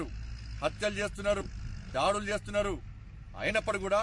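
A man speaking Telugu in a statement to camera, with short pauses between phrases. A steady low rumble runs underneath.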